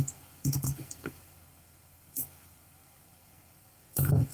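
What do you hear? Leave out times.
Typing on a computer keyboard.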